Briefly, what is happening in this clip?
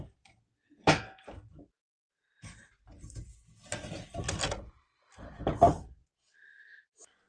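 Split kindling being stacked by hand into a small cast-iron wood stove's firebox.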